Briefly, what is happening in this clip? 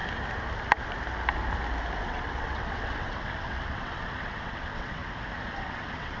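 Steady rain falling, an even hiss.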